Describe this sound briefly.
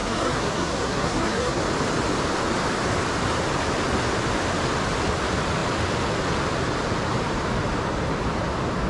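Steady rushing of a fast river or creek, an even, unbroken roar of water.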